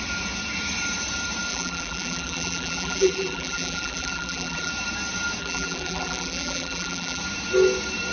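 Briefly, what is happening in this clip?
BR Standard Class 9F 2-10-0 steam locomotive standing in steam, hissing steadily with a thin steady tone running through the hiss.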